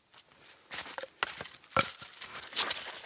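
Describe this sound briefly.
Dry sticks snapping and knocking against each other, in sharp irregular cracks with rustling between, as wood is broken up and laid down on snow as a bed for a small stove.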